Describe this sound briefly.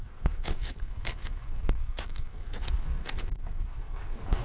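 A vehicle engine running under a loud rush of wind noise.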